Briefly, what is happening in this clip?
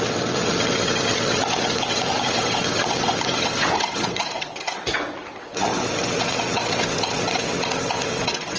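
King TB4 tablet counter running: a steady machine hum under a continuous rattle of tablets clattering along the feed tracks and dropping into plastic bottles.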